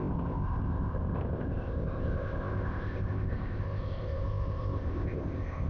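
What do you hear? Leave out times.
Electric suburban local train pulling out of a station, heard from its open doorway: its traction motors whine, the whine rising slowly in pitch as the train gathers speed, over a steady rumble of wheels and rushing air on the microphone.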